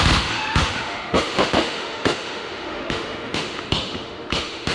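Fireworks going off: a rapid, irregular series of sharp bangs, about a dozen in five seconds, over a steady hiss. The bangs come thickly at first and thin out toward the end.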